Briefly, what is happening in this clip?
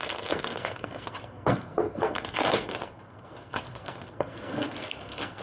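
Packaging of a new keyboard crinkling and rustling as it is unwrapped, in irregular handling bursts with a few sharper, louder crackles.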